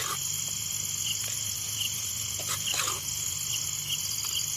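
Night crickets chirping in a steady high trill, with a few short scrapes and clinks from a steel ladle serving noodles out of a metal pan.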